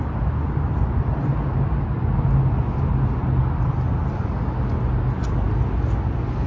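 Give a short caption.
Polaris Ranger RZR 800 EFI side-by-side's twin-cylinder engine idling steadily, a low even hum.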